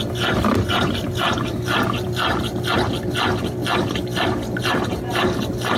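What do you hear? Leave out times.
Brastemp Clean BWC11 top-loading washing machine running.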